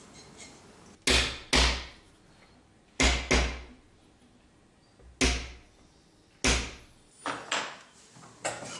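Small metal-headed hammer striking a wooden block held against the corner joint of a thin wooden frame, knocking the joint together. Sharp knocks, mostly in pairs: six loud ones, then four lighter taps near the end.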